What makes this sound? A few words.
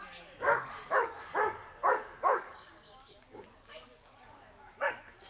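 dog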